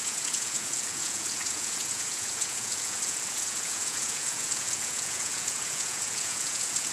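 Steady thunderstorm rain falling on wet ground, an even hiss scattered with the ticks of individual drops.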